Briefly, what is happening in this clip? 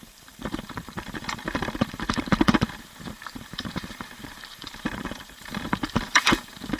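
Mountain bike passing close on rocky singletrack.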